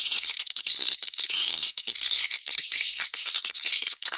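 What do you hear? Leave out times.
Recorded edible-nest swiftlet calls played back as a swiftlet-house lure track. A 'tarik' (attracting) call is mixed in stereo with an 'inap' (roosting) call, giving a dense, continuous twittering of high chirps with many rapid clicks throughout.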